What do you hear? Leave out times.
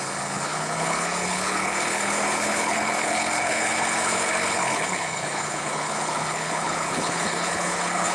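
Carbureted motorcycle engine pulling away under throttle, its note climbing slowly.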